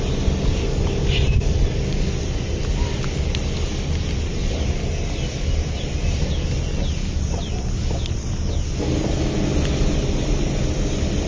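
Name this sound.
bird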